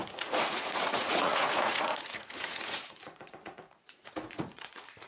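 A LEGO set's cardboard box being opened and its plastic parts bags pulled out, crinkling. The crinkling is densest from about a second to two and a half seconds in, then thins to scattered rustles and clicks.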